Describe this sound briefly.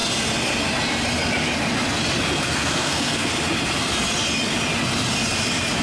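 Cars of a CSX intermodal and autorack freight train rolling past: a loud, steady noise of wheels running on the rails.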